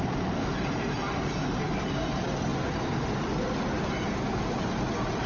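Pair of Class 50 diesel locomotives, each with an English Electric 16-cylinder engine, passing at close range with a train. Engine noise and wheels on the rails form a loud, steady rumble.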